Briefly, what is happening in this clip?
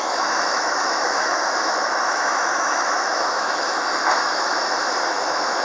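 Steady hiss of a hose-fed gas soldering iron's burner running while lead joints are soldered.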